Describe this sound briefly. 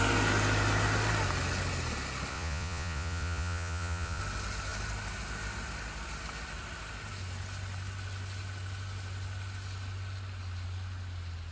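A bus approaching on a snowy road and passing close by.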